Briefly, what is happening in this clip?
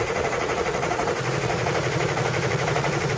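A sailboat's motor running steadily at light throttle, pushing the boat at cruising speed.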